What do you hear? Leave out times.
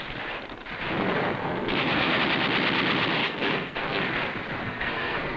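Continuous battle gunfire, rifle and machine-gun fire crackling densely with the loudness rising and falling, on an old film soundtrack that is hissy and dull with no high end.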